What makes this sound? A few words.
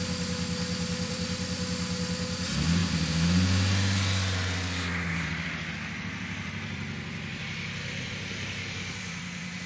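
car engine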